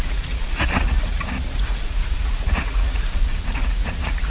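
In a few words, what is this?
boat hull water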